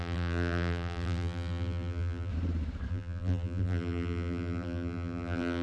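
Can-Am Renegade XMR 1000's V-twin engine pulling steadily in low range through a flooded mud hole, under load, with small rises and falls in revs.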